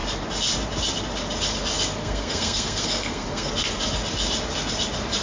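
Sugar sprinkles shaken out of a small plastic bag, pattering down onto soft slime in short, irregular bursts, with light rustling of the bag.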